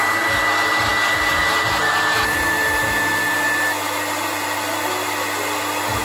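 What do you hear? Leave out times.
Hair dryer blowing steadily, drying a dog's fur.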